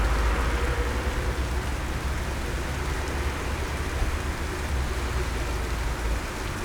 Some distant and semi-loud thunder and rain recorded from my window. Lot's of cars driving by. Zoom H5, default X/Y module.
Manner-Suomi, Suomi, 9 July 2020